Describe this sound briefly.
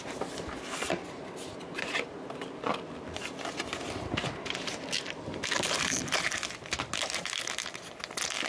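Foil wrapper of a baseball card pack crinkling and tearing as it is opened, with trading cards rustling and being set down between scattered clicks.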